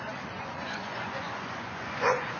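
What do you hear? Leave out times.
A dog barking three short times over steady background noise.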